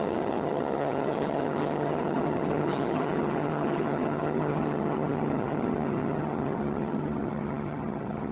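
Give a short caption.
Budd R32 subway train pulling out along the station platform and picking up speed, its wheels clattering over the rail joints.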